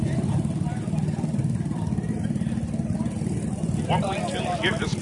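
Several small motorcycle engines idling together, a steady low rumble, with people's voices coming in over it near the end.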